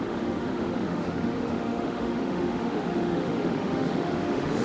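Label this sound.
electric train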